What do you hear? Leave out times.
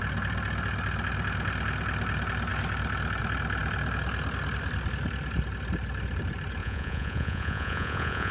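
2007 Toyota Land Cruiser turbo-diesel engine running just after starting.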